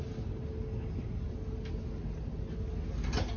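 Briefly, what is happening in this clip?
Inside a Queensland Rail electric suburban train pulling slowly into a station.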